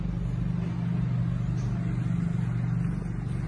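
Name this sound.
vehicle engine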